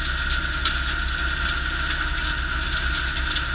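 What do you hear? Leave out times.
Valtra A95 tractor's four-cylinder diesel running steadily under load, driving a Woods BrushBull BB84X rotary cutter through dense brush, with a steady high whine and the crackle of brush being cut.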